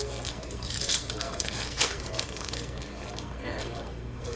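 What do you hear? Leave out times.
A foil trading-card pack (2021 Panini Certified football) being torn open and crinkled by hand.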